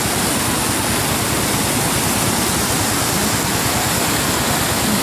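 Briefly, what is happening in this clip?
Muddy flash-flood water rushing and churning down a wadi bed, a loud, steady rush of water.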